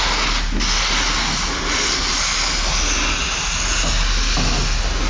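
Handheld pump-up pressure sprayer spraying a steady hissing jet of liquid along the hood edge, flushing the slip solution out from under paint protection film. The spray breaks off briefly about half a second in, then carries on.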